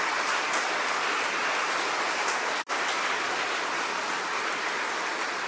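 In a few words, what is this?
applause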